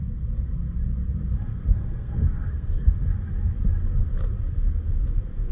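Steady low rumble of moving river water picked up by a submerged camera, with a few faint clicks.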